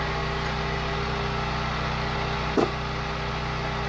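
Wolfe Ridge 28 Pro log splitter's gas engine running steadily at a constant speed. A sharp knock of split firewood landing comes about three seconds in, with a faint click at the very start.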